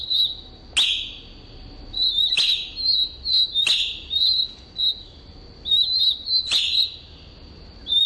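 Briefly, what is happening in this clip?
Baby birds cheeping in rapid runs of short, high-pitched chirps, with a few sharp clicks among them.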